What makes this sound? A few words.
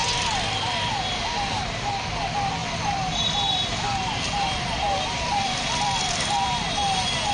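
siren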